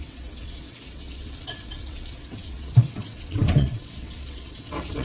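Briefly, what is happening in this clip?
Kitchen tap running into the sink while a skillet is washed out.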